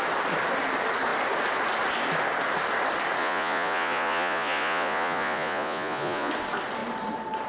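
Audience applauding steadily as an honoree is called up, the clapping dying away over the last couple of seconds. A steady held tone comes in near the end.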